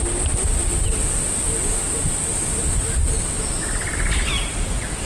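Steady high-pitched drone of insects in jungle, with a few faint bird chirps, a short burst of rapid ticking about three and a half seconds in, and occasional low thuds.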